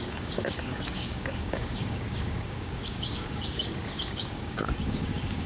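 A bird chirping in quick runs of short high notes over low outdoor rumble. There is a sharp knock about half a second in and a few fainter knocks later.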